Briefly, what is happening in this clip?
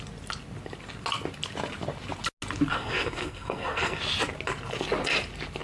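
A person biting into and chewing a sesame-bun hamburger close to the microphone: many short mouth clicks and smacks at irregular intervals.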